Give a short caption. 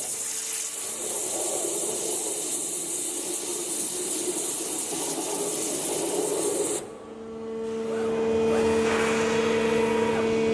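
STM PremiumCut waterjet cutting through a grinding stone, a loud, steady high-pitched hiss of the jet spraying.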